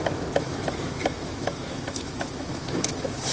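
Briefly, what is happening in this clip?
Small clicks and scrapes of a handheld Torx screwdriver working the screws that hold a Mercedes C-Class SAM fuse box, over a steady low hum.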